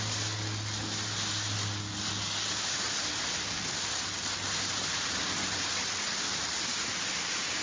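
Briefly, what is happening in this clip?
Large clear plastic bag being pulled off a bench milling machine and bunched up. It makes a continuous crinkling rustle with many sharp crackles.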